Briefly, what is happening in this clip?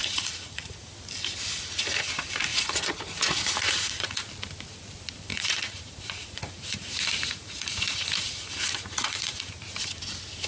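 A square sheet of origami paper being folded by hand: repeated bursts of rustling and crinkling, with sharp little snaps as folds are pressed flat.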